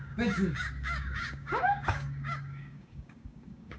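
A run of short, high-pitched animal cries, about three or four a second, for roughly two seconds before they stop.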